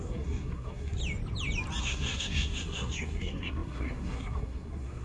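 Small birds chirping: repeated short calls that sweep down in pitch, thickest about one and a half seconds in, over a low steady rumble.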